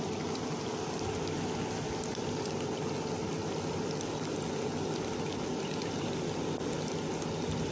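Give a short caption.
Heavy rain falling steadily on a reservoir's water, an even hiss.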